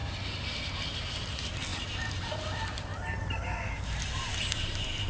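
A rooster crowing faintly, its call wavering in pitch about two to four seconds in, over a steady low hum and outdoor background noise.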